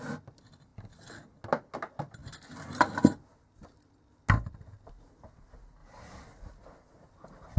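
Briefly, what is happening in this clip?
Handling clatter on a workbench: wires pulled from a terminal block, a plastic case and a metal LED spotlight moved and set down on a rubber mat, with scraping and a run of sharp knocks.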